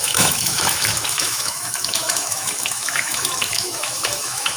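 Fried chicken pieces tipped from a bowl into a pan of frying masala, landing with one thump about half a second in. After that the masala sizzles and crackles in the oil, a steady hiss with many small pops.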